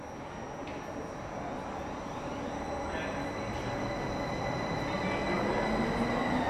Frederiksberg, Denmark - Copenhagen metro
The Copenhagen metro, into the Fasanvej station. It's very quiet because Danish people use bikes to commute.
16 April 2019, 10:30